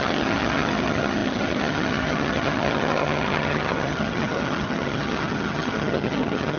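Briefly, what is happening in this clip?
Boeing Chinook HC2 twin-rotor helicopter flying a display, its tandem rotors and twin turboshaft engines making a steady, continuous aircraft noise.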